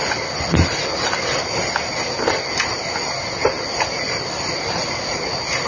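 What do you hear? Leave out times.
Night insects trilling steadily at a high pitch.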